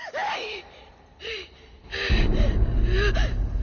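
Short, breathy gasps of shock. A deep low rumble starts a little over two seconds in and carries on under them.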